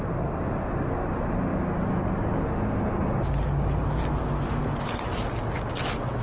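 Crickets chirring steadily in the background, with a few faint knocks in the second half.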